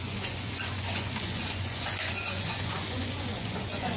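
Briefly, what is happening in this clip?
Wagyu beef sizzling steadily on a teppanyaki iron griddle.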